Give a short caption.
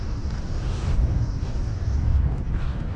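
Outdoor walking ambience on a wet paved path: footsteps under a steady low rumble.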